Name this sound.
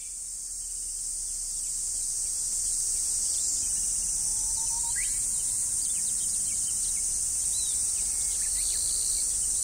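insects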